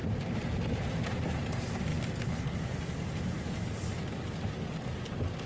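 Steady low rumble of a car's engine and tyres heard from inside the cabin while driving, with a few faint knocks.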